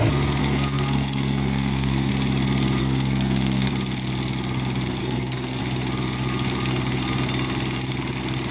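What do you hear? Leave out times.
Red Roo tracked stump grinder's 33 hp engine running under load as its cutter wheel grinds into a liquid amber stump.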